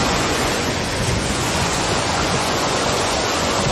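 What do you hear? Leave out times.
Steady rush of tsunami floodwater.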